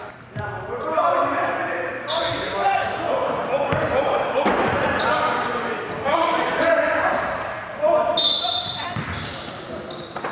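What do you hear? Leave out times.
Basketball being dribbled and bouncing on a gym floor during play, with repeated short impacts, under indistinct shouting and talk from the players that echoes around the gymnasium.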